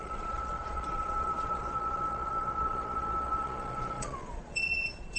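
Appliance motors under load (heat gun and heater) running with a steady whine that winds down in falling pitch about four seconds in, as the ALLPOWERS R1500 power station's inverter shuts off on overload. Then the power station beeps twice near the end as an alarm.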